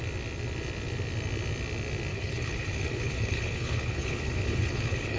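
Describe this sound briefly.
Rheem RPKB-036 heat pump outdoor unit running in heating, compressor and condenser fan giving a steady low hum. It keeps running without switching into defrost while the defrost test pins are shorted, which the technician puts down to a bad defrost board or defrost thermostat.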